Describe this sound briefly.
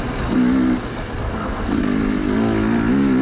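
Husqvarna TE 250i two-stroke enduro motorcycle engine under way, its revs rising and falling again and again as the throttle is opened and shut.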